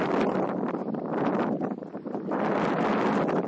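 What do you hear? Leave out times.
Wind gusting on the microphone: a loud rushing noise that swells and dips irregularly.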